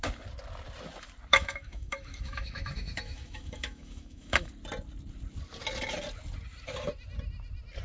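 Livestock bleating, with a few sharp knocks, the loudest about one and a half seconds in; the wavering calls come near the end.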